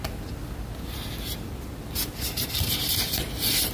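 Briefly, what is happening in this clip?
The telescoping steel pole of a selfie stick tripod being pulled out, giving a quick run of light metallic clicks and sliding scrapes as its sections extend.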